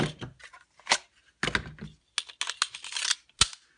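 Hands handling a pistol and its magazine: irregular rustling scrapes and several sharp clicks of metal and polymer parts, the sharpest click near the end.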